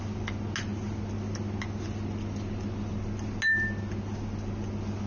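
Steel spoon clinking against a small glass bowl while mashing herb leaves. There are a few light taps and two sharp clinks, about one second and about three and a half seconds in, the second ringing briefly. A steady low hum runs underneath.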